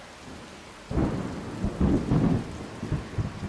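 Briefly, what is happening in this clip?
Woodlark singing.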